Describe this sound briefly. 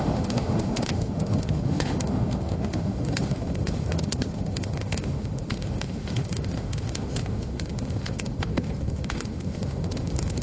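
Crackling fire.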